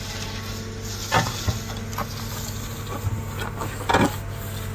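CAT M314 wheeled excavator's diesel engine running steadily while its bucket scrapes and levels soil, with a few sharp knocks and clanks from the bucket and linkage, the loudest about a second in and again about three and a half seconds in.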